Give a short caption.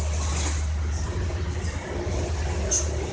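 Steady low rumble of a moving passenger train heard from inside the carriage, with a few short clicks and rattles over it.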